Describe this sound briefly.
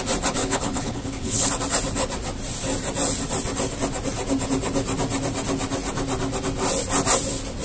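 Pen scratching across paper in rapid back-and-forth strokes while cross-hatching a shaded area, pausing briefly now and then.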